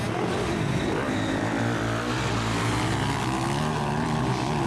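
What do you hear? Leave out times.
Motocross motorcycle engines revving hard.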